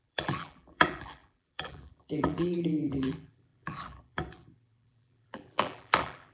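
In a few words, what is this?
spatula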